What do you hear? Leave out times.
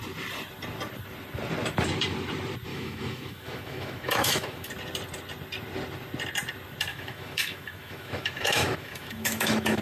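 Metal parts of a chop saw's vise and fence being fitted to its cast base: scattered clinks, taps and scraping of steel on steel and a wrench on a nut.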